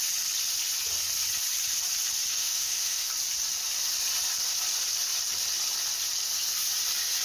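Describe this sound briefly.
Marinated chicken pieces frying in hot oil in a steel kadhai, giving a loud, steady sizzle.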